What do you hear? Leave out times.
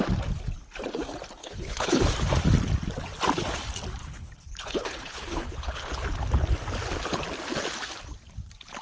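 Irregular splashing in shallow water as a hooked fish thrashes on the line at the bank and is brought in, coming in uneven surges.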